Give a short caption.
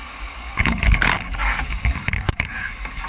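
Handling noise from an action camera mounted on a paddle shaft while the paddle is carried: a low rumble of wind on the microphone.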